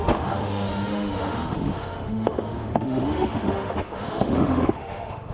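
Enduro dirt-bike engine revving under changing throttle, its pitch rising and falling, with several sharp knocks. About five seconds in the engine note drops away and a short loud burst follows.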